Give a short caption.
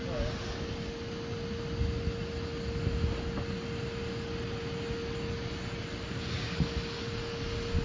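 A steady mechanical hum holding one pitch over a background of noise.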